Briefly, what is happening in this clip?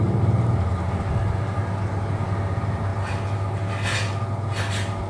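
Black-and-white domestic cat purring.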